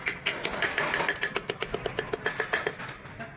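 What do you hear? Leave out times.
Small hammer tapping a steel bearing race in the hub of a brake drum.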